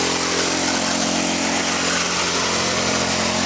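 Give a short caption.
Small petrol engine of a stand-on motorised cart running at a steady speed.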